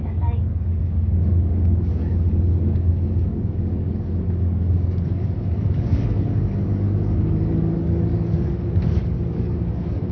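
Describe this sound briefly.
A city bus engine and road noise heard from inside the moving bus, a steady low drone.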